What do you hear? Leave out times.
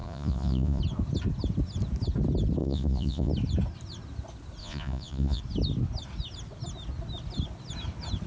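Irregular rustling and bumps of gloved hands working a fine-toothed metal flea comb through a dog's coat close to the microphone, with rapid high chirping of birds throughout.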